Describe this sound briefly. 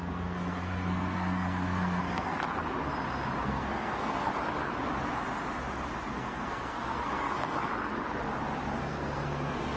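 Town-centre road traffic: buses and cars passing and pulling away, their engines rising and falling.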